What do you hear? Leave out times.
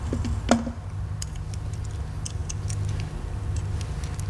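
Scattered light metallic clicks and clinks as hands handle an aluminium EFI throttle body and work its throttle linkage.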